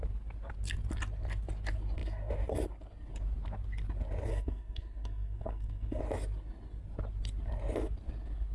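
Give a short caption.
Close-miked eating: crisp crackers crunching and being chewed, with many sharp, irregular crunches.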